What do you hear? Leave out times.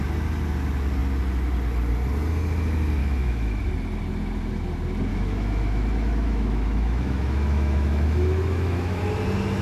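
Diesel engine of a MAN CLA 25.280 tipper truck running as the truck pulls away.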